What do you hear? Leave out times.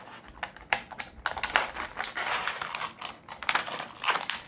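Plastic packaging and twist ties rustling and crinkling, with many small irregular clicks, as the ties are worked loose from a boxed action figure's arms.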